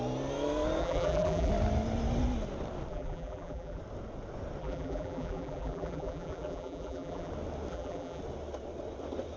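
Motorcycle engine revving up as the bike accelerates, its pitch rising for about three seconds before the throttle closes; then it runs steadily at a lower note under steady wind and road noise.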